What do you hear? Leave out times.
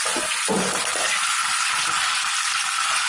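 Onion paste sizzling in hot oil in a metal kadai.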